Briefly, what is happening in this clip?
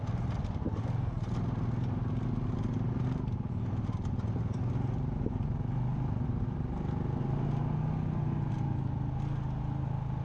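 ATV engine running continuously, its pitch rising and falling gently with the throttle, with some rattling.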